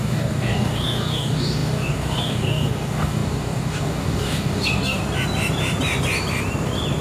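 Birds calling: short whistled, gliding notes in the first few seconds, then a quick run of chirps over the second half, over a steady low background hum.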